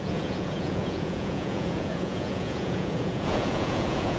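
Floodwater rushing out of the culvert outlets of a concrete check dam: a loud, steady rush of water. About three and a half seconds in, the sound changes abruptly and becomes brighter and hissier.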